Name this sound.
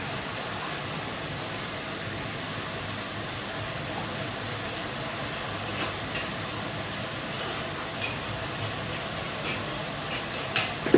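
frying food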